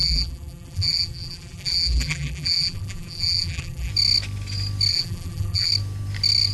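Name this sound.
animal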